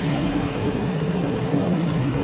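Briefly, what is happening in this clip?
Motorcycle engine running steadily on the move, under a steady rush of wind and road noise.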